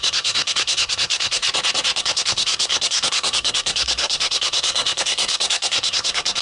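A small wooden model part being rubbed back and forth on a hand sanding block to take a little off its top edge. It makes a fast, even run of scratchy strokes, several a second, and stops shortly before the end.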